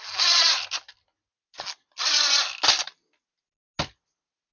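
Cordless impact driver running screws in: two short bursts of rattling, each under a second. A sharp click follows right after the second burst, and a short knock comes about a second later.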